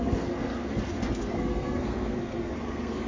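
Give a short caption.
Steady engine and road noise of a motor vehicle driving along, a constant low rumble without revving.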